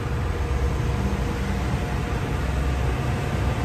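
Steady low machinery hum with a faint, even whine, unchanging throughout.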